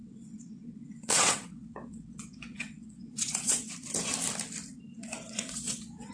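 Indian mackerel being cut and scraped against a curved blade: a few short rasping, crunching strokes, the loudest about one and a half seconds in and a quicker run of them around the middle.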